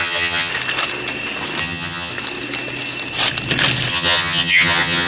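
Dry fallen leaves crinkling and rustling as a young macaque walks and forages through the leaf litter, the rustling growing stronger about three and a half seconds in. A short, high squeak sounds near the end.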